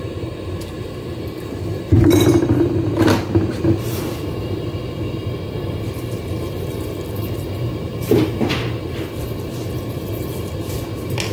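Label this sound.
cooking pot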